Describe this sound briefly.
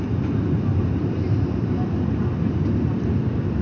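Steady low roar of cabin noise inside a jet airliner, the engines and rushing airflow heard from a window seat as the plane descends toward landing.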